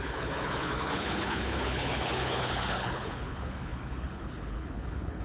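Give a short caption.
A car driving past close by.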